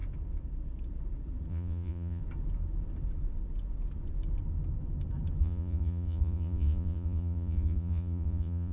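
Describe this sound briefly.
Car driving on an ordinary road, heard from inside the cabin: a steady low rumble of engine and tyres.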